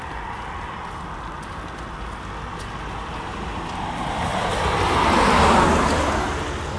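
A car passing on a wet road, its tyres hissing on the wet tarmac. The sound swells as it approaches, peaks about two-thirds of the way through, and fades as it goes by.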